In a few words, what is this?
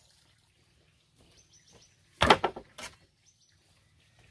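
chopping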